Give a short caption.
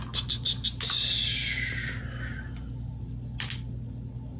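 Plastic Blu-ray case being handled.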